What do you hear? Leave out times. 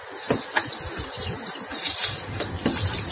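Liquid running out of the opened radiator drain and splashing below, a steady hiss with small scattered clicks.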